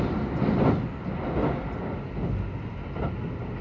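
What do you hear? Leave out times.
Kintetsu 22000 series express train running at speed, heard from inside the passenger car: a steady rumble of wheels and motors.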